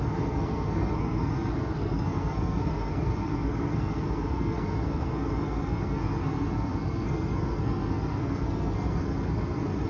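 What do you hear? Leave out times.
Steady in-flight cabin noise of an Airbus A220-300: a deep, even rush of air and engine noise, with a faint steady whine above it.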